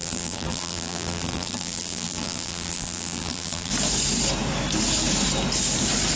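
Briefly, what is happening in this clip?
Rotary coaxial cable stripping machine running: a loud, steady hiss with a low hum underneath. The hiss drops away briefly several times as cables are fed into the stripping heads.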